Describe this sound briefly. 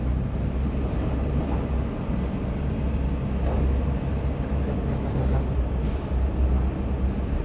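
Heavy diesel engines of dump trucks and a crawler bulldozer running in a steady low rumble, with a few faint knocks.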